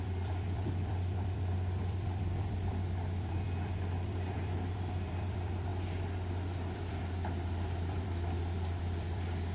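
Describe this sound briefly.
Heavy diesel engine of a Wirtgen cold milling machine running with a steady low drone as the machine drives up onto a lowboy trailer.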